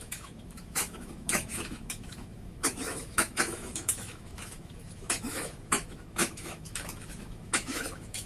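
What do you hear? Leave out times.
Close-up eating sounds: irregular short, sharp sucking and slurping noises as snails (tharoi) are sucked from their shells, mixed with chewing.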